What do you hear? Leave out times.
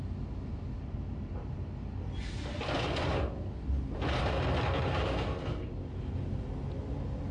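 Caterpillar 930M wheel loader's C7.1 diesel engine running while its hydraulics raise and lower the bucket.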